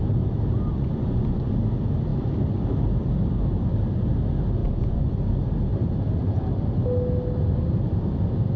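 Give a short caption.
Boeing 737 jet engines at takeoff power heard inside the cabin over the wing.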